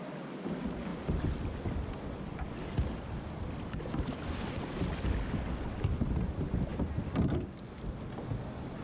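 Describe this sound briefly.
Whitewater rushing and churning around a kayak in a rocky river rapid, with a few louder splashes. Wind buffets the microphone.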